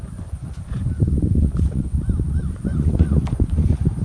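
Horse being ridden: uneven low thumps and rumble of movement heavy on the microphone, louder from about a second in, with about four short rising-and-falling chirps a little past halfway.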